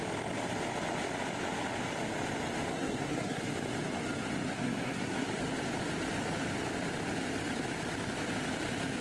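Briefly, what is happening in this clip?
A B-24 Liberator's four radial engines running steadily at low taxi power, with the drone of the turning propellers.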